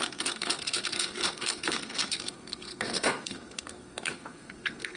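Rapid small clicks and scrapes of a small screwdriver turning a screw in the plastic back cover of an RVS wireless hitch camera. After about two and a half seconds the clicks thin out to a few scattered ones as the cover is worked loose, and they stop about four seconds in.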